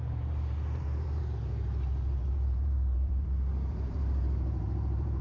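An engine idling steadily with a deep, even rumble.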